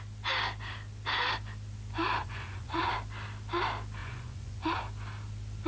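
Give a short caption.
A boy panting hard after waking from a nightmare.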